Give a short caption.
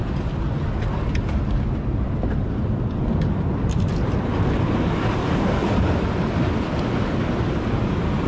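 Surf washing against the rocks of a jetty, with wind buffeting the microphone.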